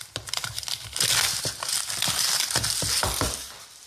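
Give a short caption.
Trading-card packaging being unsealed and opened: crinkling and tearing as the box's seals come off and its foil-wrapped card pack is torn open.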